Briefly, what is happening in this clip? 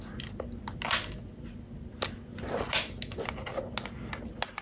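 Hands handling an Olympus Trip AF 50 compact 35mm film camera's plastic body: light rubbing and many small clicks.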